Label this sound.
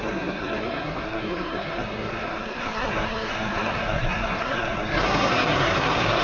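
engine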